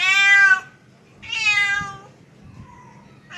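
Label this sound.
cat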